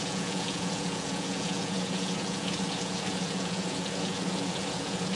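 Floured pork steak frying in hot grease in a cast-iron skillet: a steady sizzle with fine crackling, over a steady low hum. The grease is running hotter than intended.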